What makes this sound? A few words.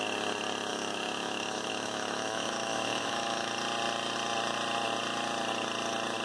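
chainsaw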